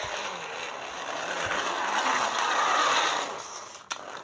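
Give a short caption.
A plastic wired-remote toy car running on a hard floor.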